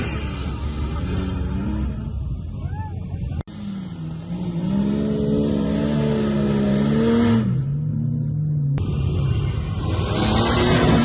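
Truck engines revving hard under load on a sand dune climb: the Nissan D21 Hardbody pickup's V6, then, after an abrupt cut about three seconds in, a Jeep Cherokee, then the D21 again near the end. The engine note rises and falls with the throttle.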